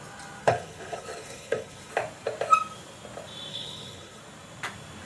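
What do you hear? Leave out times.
A stainless-steel mixer-grinder jar handled and set on the counter: a series of light knocks and metal clinks.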